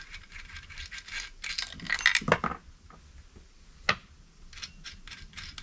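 Metal chainsaw chain and parts clinking and rattling as they are handled and fitted onto the saw, a run of small clicks with the loudest clatter about two seconds in and a sharp single click about three and a half seconds in.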